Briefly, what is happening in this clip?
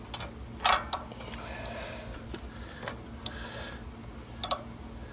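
Ratchet wrench clicking as the plastic oil drain plug is run back into the mower engine.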